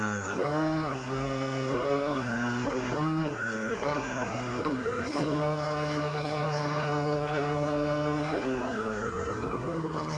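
Electric motor and propeller of an RC Super Cub model plane, heard from a camera mounted on the plane. Its pitch rises and dips several times with throttle changes, holds higher for a few seconds, then drops back near the end.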